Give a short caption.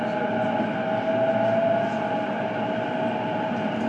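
Inside an E233-series electric commuter train car: the steady hum and whine of the train's electrical equipment.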